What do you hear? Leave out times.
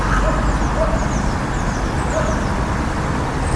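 Outdoor town ambience: a steady low rumble.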